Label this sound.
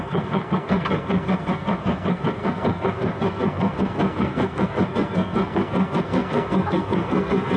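steam locomotive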